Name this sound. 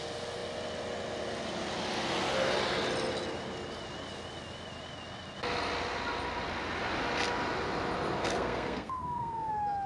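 siren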